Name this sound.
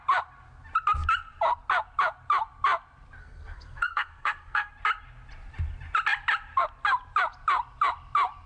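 turkey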